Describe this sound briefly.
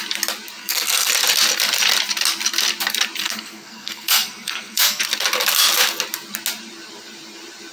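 Scattered sharp clicks and knocks, some in quick pairs, from handling a Nerf Maverick toy blaster and setting plastic water bottles on a small table. A faint steady hum runs underneath.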